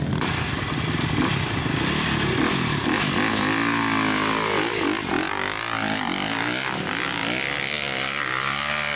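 Off-road trail motorcycle engines revving hard, their pitch rising and falling over and over as the throttle is worked on a steep climb.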